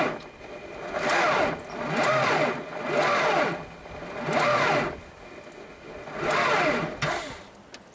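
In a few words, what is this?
starter motor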